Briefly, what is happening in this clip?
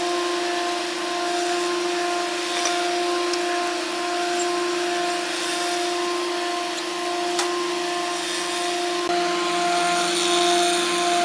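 Electric woodworking machine running with a steady whine over a rushing noise as it works wood.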